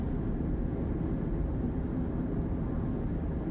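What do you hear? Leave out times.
Steady road and tyre noise with engine hum inside a car cabin as the car cruises along a multi-lane road.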